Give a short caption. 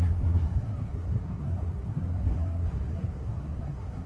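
Osaka Metro Nanko Port Town Line (New Tram) rubber-tyred automated train running along its elevated concrete guideway, heard from inside the car.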